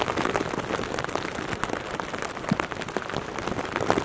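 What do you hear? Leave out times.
Steady rain falling, a dense patter of drops on the cabin's tarp sheeting.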